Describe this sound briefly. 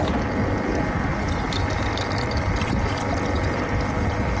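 Wind on the microphone and small waves lapping against the aluminum hull of a bay boat.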